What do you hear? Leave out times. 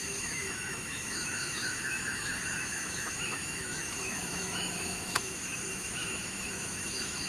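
Red junglefowl calling.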